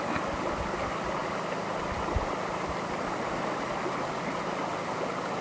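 Steady, faint lakeside ambience: an even wash of lapping water and wind noise, with a faint low hum underneath.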